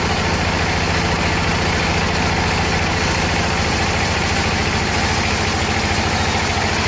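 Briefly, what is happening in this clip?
A large belt-driven sawmill band saw running steadily, its drive making a constant low engine-like hum, with the high hiss of the blade cutting through wood.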